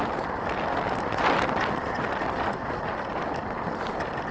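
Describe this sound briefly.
Trek 4900 mountain bike rolling down a gravel road, heard from a handlebar-mounted camera.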